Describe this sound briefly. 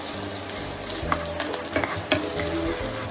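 Chopped onions and vegetables sizzling in oil in a non-stick wok, stirred with a wooden spatula that knocks and scrapes against the pan again and again.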